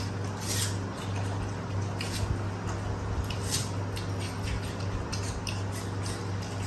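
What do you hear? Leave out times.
Macaques biting and chewing crisp apple slices: scattered sharp crunches and snaps.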